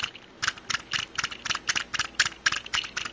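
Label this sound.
tapping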